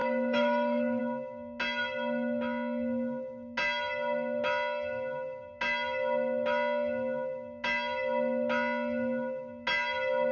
Ath, Belgique - Ostiches bell
The bell of the beautiful Ostiches village. This bell is a poor quality.